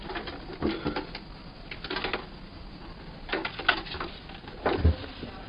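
A kitten's claws scrabbling and scratching on a paper-lined wooden drawer: irregular scratchy taps and rustles.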